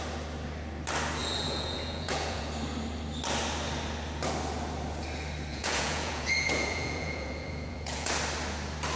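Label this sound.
badminton racket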